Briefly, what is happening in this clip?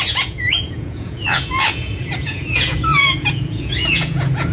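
Indian ringneck parakeets chattering and squawking: dense bouts of short, sharp, sliding high-pitched calls, broken by brief lulls.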